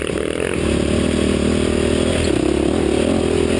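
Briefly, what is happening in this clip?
A sport quad's engine runs under load on a dirt trail, heard close up from the machine. Its note rises and drops in steps with throttle and gear changes, over a continuous clatter and rattle from the rough ground.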